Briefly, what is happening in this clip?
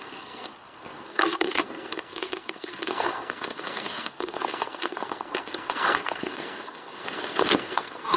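Footsteps in boots through dry grass, twigs and leaf litter: irregular crackling, snapping and rustling, with a few sharper cracks.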